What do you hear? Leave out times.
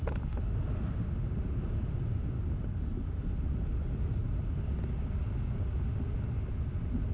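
Wind rushing over the microphone of a pole-held action camera during paraglider flight: a steady, loud low rumble.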